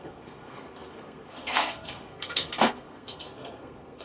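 Long New Zealand flax leaves being handled and bent into loops, giving a few soft, crisp rustles and clicks, the loudest two about halfway through and a little later.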